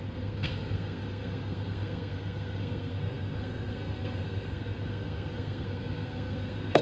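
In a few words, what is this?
knock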